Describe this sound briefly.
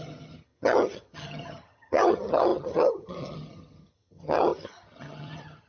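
A dog barking at a snake, in quick clusters of two to four barks with short pauses between them, over and over.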